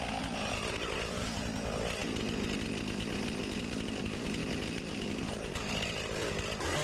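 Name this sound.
chainsaw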